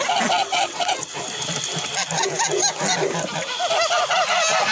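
A flock of domestic geese of the Tula fighting and Gorky breeds honking, short calls following one another in quick series, with a quieter stretch in the middle.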